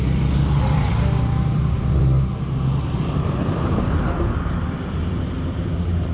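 Loud, steady low engine rumble.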